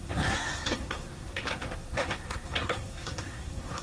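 Irregular light clicks and knocks of plastic and metal as the Harley-Davidson fuel pump and filter assembly, with its corrugated plastic hose, is handled and fitted into the fuel tank opening, with a short scraping rush about half a second in.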